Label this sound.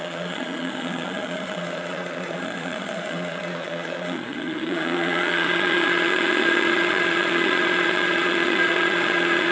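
RC sound module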